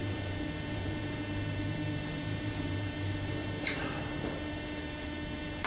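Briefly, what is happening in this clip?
Steady low electrical hum with a few faint clicks.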